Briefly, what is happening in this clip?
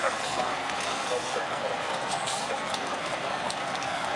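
Fire engine's diesel engine running as the truck pulls in close.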